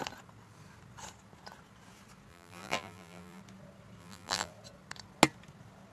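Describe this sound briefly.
Colourful chalk sticks and fragments clattering and crunching in a clay bowl.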